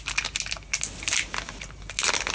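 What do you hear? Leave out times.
Small clear plastic bag crinkling in the fingers as it is opened.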